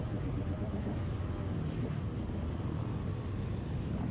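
Dirt bike engines running in a steady, loud rumble mixed with road noise.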